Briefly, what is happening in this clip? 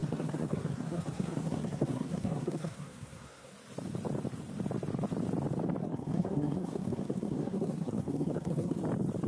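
Car driving on a snowy road, heard from inside.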